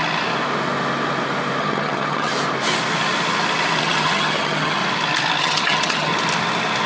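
Wheeled forestry harvester's engine running steadily, with a brief hiss about two and a half seconds in. A few sharp cracks, the loudest about five and a half seconds in, come as the tree it is felling starts to go over.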